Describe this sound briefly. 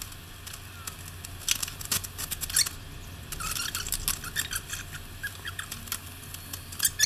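Sped-up sound of hands-on tiling work: a busy scatter of small clicks, taps and scrapes from ceramic tile, tape and tools being handled.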